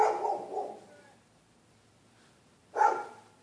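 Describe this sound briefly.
Neighbours' dogs barking in nuisance fashion, set off by people using the sidewalk.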